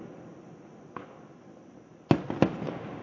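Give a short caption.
Aerial fireworks shells bursting.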